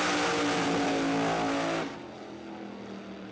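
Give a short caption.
Drag racing cars launching hard off the line, their loud racing engines climbing in pitch through the gears and pulling away down the track.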